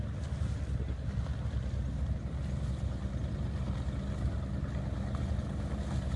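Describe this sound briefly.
Twin freshly rebuilt engines of a 34-foot Scarab powerboat running at low speed as the boat approaches, a steady low-pitched sound, mixed with wind buffeting the microphone.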